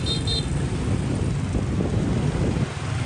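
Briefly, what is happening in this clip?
Busy street traffic, dense motorbikes and a bus, running with a steady engine and tyre rumble.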